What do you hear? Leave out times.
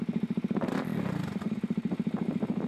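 Suzuki DR-Z400 single-cylinder four-stroke engine running through Yoshimura aftermarket mufflers.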